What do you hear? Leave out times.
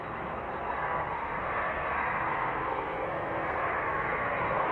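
Boeing 787-8 Dreamliner's twin jet engines at takeoff power as the airliner rolls, lifts off and climbs away.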